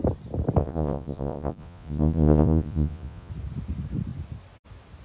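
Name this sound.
wind noise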